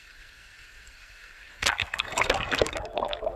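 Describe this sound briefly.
Mountain stream cascading over boulders, a steady rush of water heard above the surface.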